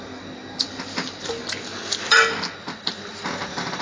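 Scattered clinks and knocks of crockery and cutlery in a restaurant. The loudest is a sharp ringing clink a little over two seconds in.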